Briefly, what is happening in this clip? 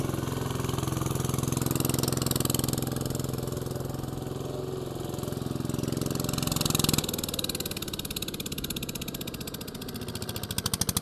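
Single-cylinder Kubota RT140 diesel engine of a two-wheel farm tractor running steadily with a fast, even chugging beat.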